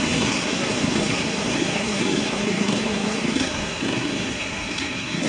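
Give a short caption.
John Deere riding lawn mower's small engine running steadily as the mower drives.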